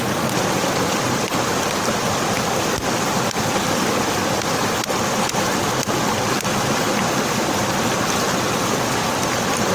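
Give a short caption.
Small rocky stream tumbling over boulders in a short cascade: a steady rush of water.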